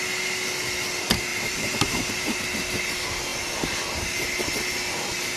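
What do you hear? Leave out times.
Small handheld vacuum cleaner running steadily with a constant hum and whine while its crevice nozzle works over car floor carpet, with scattered light taps and knocks.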